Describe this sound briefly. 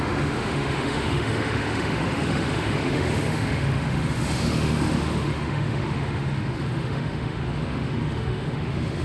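City street traffic: a steady hum of car engines and tyres.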